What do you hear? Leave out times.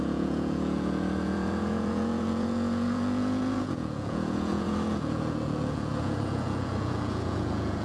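1994 Honda XR650L's air-cooled single-cylinder four-stroke engine under way, climbing in pitch as it pulls through the gears and dropping back at each shift, several times over.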